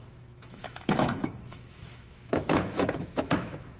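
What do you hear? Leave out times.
Hard plastic clicks and clunks of a DeWalt 20V lithium-ion battery pack being handled and slid off a DeWalt charger: a few separate knocks.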